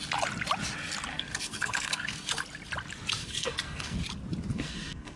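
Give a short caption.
Shallow seawater being stirred by long scissors: a run of small splashes, drips and clicks.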